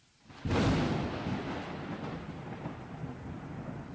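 Thunder and rain: a sudden loud thunderclap about half a second in, followed by a long low rumble with a steady hiss of rain.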